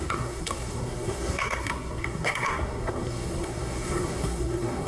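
A few light clicks and clinks as wear pads are pulled off the stainless-steel rotors of a rotary lobe pump, most of them in the first three seconds, over a steady low hum.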